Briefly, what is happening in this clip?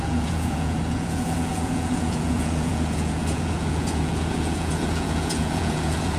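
Yanmar AW70V combine harvester's diesel engine and threshing machinery running steadily as it cuts rice through deep mud.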